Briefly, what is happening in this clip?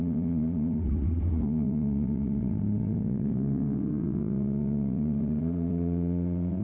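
Yamaha MT-09's 890 cc inline-three engine through a Revoc SP full exhaust system, ridden on the road. The engine note rises and falls with the throttle.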